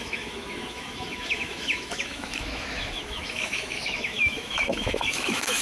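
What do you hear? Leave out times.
Small splashes and trickling of shallow muddy pond water stirred by hands groping under the surface, with birds chirping in the background.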